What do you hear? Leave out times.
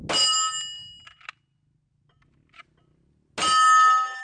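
Pistol shots fired slowly at a rack of AR500 steel plates.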